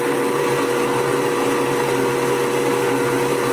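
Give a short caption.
Blendtec blender running steadily on low speed, churning a thin liquid of pineapple, water and aloe vera, with one steady motor tone over the whir. It is kept on low so the aloe vera is only lightly blended.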